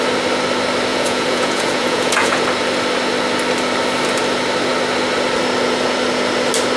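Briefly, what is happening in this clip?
Steady machine hum with an even hiss running throughout, with a dozen or so short, sharp clicks scattered through it.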